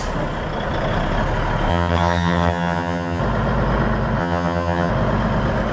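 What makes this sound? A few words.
diesel engine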